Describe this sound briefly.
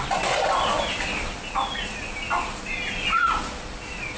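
Chickens chirping in a steady run of short, downward-sliding calls.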